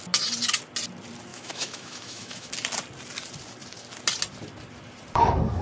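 Plastic cling film crinkling in a few short rustles as hands wrap a sandwich in it and press it flat. Near the end comes a louder rustling and handling of the wrapped sandwich on a wooden cutting board.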